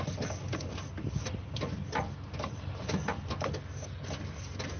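Low steady hum of an engine running, with scattered light clicks and knocks over it.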